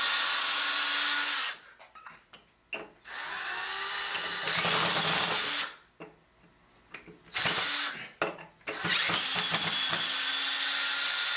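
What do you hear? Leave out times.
DeWalt cordless drill/driver backing screws out of wooden boards.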